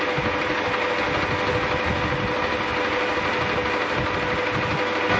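Old metal-turning lathe running steadily with a constant whine, taking a final skim on a backing plate's register to bring it to size.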